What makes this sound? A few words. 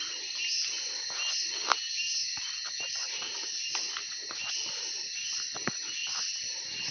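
insects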